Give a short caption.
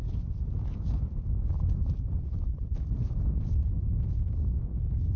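Wind rumbling on the microphone, with scattered crunches of feet and a dog's paws on snow.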